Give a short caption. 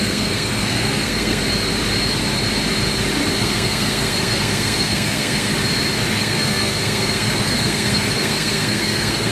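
Steady drone of running industrial machinery, with a constant high-pitched whine over a low hum.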